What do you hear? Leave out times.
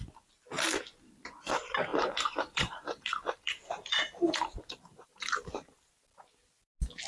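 Close-miked eating sounds of a person chewing a mouthful of rice and vegetable curry eaten by hand: many short mouth clicks and smacks.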